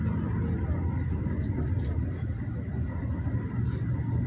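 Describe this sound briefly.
Steady low rumble of a moving road vehicle, engine hum and road noise heard from inside the vehicle, with a few faint ticks.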